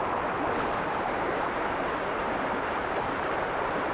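A shallow, rocky creek rushing steadily over a riffle: an even, unbroken rush of flowing water.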